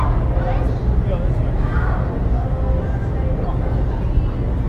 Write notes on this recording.
*Binaural Recording* Amusement park, Roller coaster, people screaming, Harley Davidson, motorcycle. CA-14 omnis > DR100 MK2